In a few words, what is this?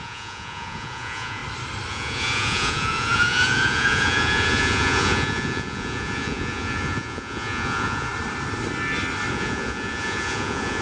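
jet engine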